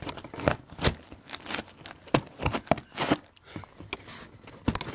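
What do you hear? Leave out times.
Scissors snipping and scraping at a cardboard shipping box, with a dense run of irregular crackles, rustles and tearing sounds from the cardboard and packing.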